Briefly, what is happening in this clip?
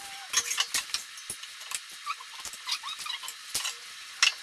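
Work noise from fitting a solid oak stair tread: scattered clicks, knocks and scraping of tools and wood being handled.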